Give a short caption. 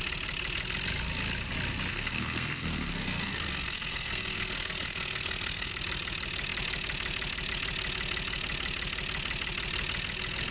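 Tractor engine running.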